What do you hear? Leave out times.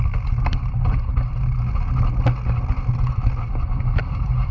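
Wind buffeting a GoPro microphone over the rumble and rattle of a bicycle riding a rough dirt road.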